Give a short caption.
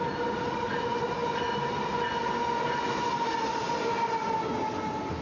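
A train passing.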